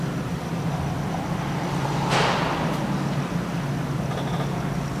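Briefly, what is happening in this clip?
Church room tone: a steady low hum.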